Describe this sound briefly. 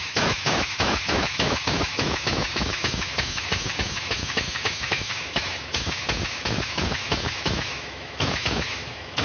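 Pneumatic brad nailer/stapler driving half-inch staples through hardboard into a wooden frame.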